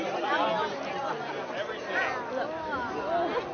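Speech only: voices talking, with overlapping chatter.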